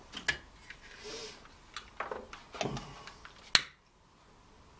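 A series of sharp clicks and small knocks from lighting the gas burner under a Stuart 501 model steam boiler, with a short hiss about a second in; the sharpest and loudest click comes near the end.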